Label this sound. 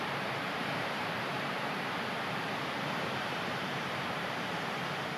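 noise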